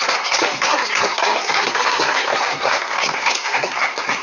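Applause from a small group of people: a dense, steady run of hand claps.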